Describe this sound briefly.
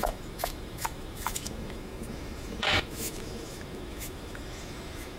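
Pencil being sharpened in a small handheld sharpener.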